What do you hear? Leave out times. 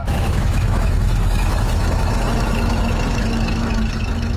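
An engine runs steadily while riding in a small utility cart.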